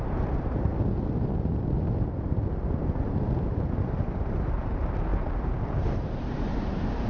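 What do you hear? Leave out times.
Steady, loud wind noise buffeting the camera microphone during a tandem parachute canopy descent.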